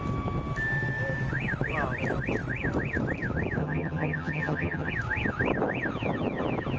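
A car alarm cycles through its tones: first a two-tone hi-lo, then an up-and-down warble about three times a second starting about a second in, then faster sweeps near the end. Under it is the loud, crackling rumble of the Falcon Heavy rocket's engines.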